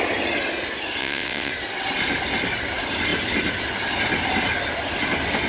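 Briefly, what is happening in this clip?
EP1M electric locomotive hauling a long passenger train past at speed.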